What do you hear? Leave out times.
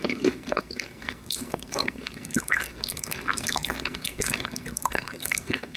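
Close-miked eating mouth sounds: a person chewing crunchy cereal treat bars, a dense run of crisp crunches and chewing.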